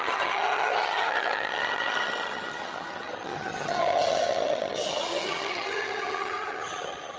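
A basketball bounced on a hardwood gym floor at the free-throw line, over faint voices of players and spectators.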